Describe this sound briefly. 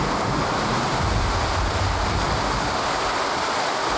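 Torrential rain pouring down in a steady, loud hiss.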